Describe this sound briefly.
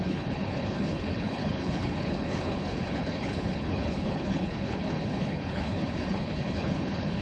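Freight train of covered grain hopper cars rolling past: a steady rumble and clatter of steel wheels on the rails that holds an even level throughout.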